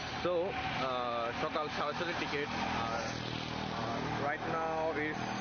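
A man talking over a steady hum of road traffic and vehicle engines.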